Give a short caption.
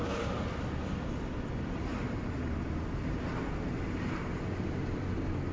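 City street traffic heard from inside a moving car.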